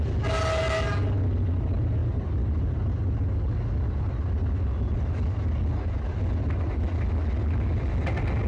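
Diesel locomotive's horn sounding once, a single blast just under a second long, over a loud, constant low rumble.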